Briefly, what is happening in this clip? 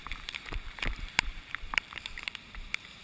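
Steady hiss of wind and wet road noise while cycling, with many irregular sharp taps on the camera.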